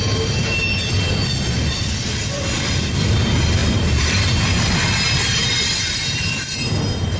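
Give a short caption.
Double-stack intermodal freight train rolling past on a curve. A steady low rolling noise of wheels on rail runs under several high, thin squealing tones from the wheel flanges grinding through the curve.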